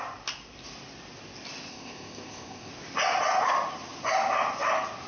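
A dog barking three times in quick succession, starting a little past halfway through, over low background noise.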